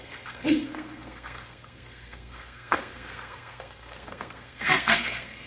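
A dog playing tug with a person on a hard floor: scuffling, a couple of sharp clicks and knocks, and two short vocal sounds, about half a second in and near the end, over a steady low hum.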